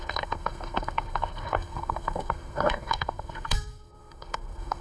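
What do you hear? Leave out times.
Handling noise of a camera and small parts on a workbench.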